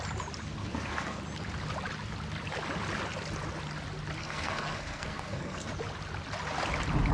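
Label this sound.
thunderstorm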